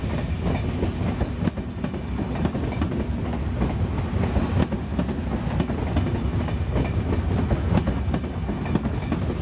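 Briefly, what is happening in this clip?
Trenitalia ETR 700 electric train arriving slowly at a station, its wheels clattering and clicking over rail joints and points under a steady rumble.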